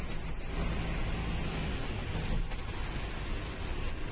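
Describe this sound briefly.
Truck engine running steadily under load, heard inside the cab, with tyre noise on a wet road.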